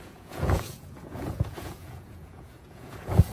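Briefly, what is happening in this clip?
Irregular thuds and rustling, like footsteps or handling on the forest floor.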